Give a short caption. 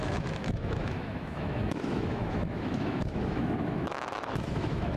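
Aerial fireworks bursting overhead: a dense, unbroken barrage of bangs and crackling.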